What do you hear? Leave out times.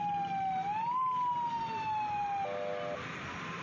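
A vehicle's siren sounding in the street.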